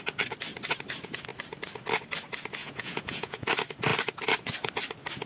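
Hand trigger spray bottle squirting water onto potting soil, pumped rapidly over and over, about four short hissing squirts a second.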